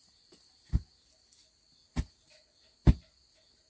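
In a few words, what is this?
knocks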